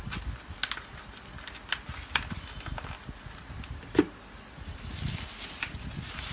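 Tissue paper crinkling and rustling as it is peeled off sneakers inside a cardboard shoebox, with light handling taps on the box. A single sharp knock about four seconds in.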